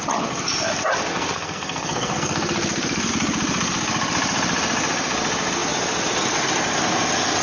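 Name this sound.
car horn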